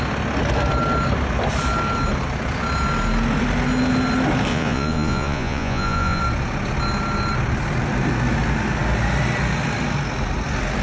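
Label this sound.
garbage truck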